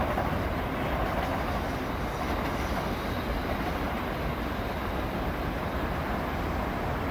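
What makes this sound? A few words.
train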